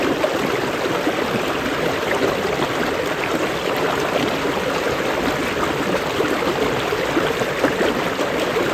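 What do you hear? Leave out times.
Shallow stream running over a small drop between rocks and branches: a steady, even rush and splash of water.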